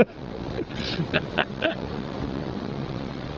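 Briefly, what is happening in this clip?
Steady wind and surf noise on the microphone.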